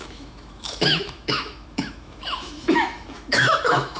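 A child coughing in a string of short bursts, about seven, set off by the burn of a ghost-pepper chip just bitten into.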